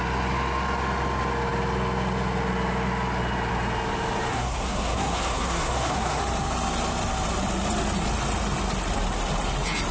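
Vehicle engines running steadily, with an abrupt change about halfway in. The second is a Massey Ferguson 260 tractor's diesel engine working under load as it pulls a heavily loaded trolley.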